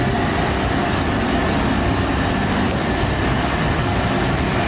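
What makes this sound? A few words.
machinery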